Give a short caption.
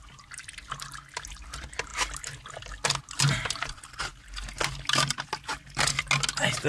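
Water splashing and dripping as a dirty aquarium filter is rinsed in a concrete sink.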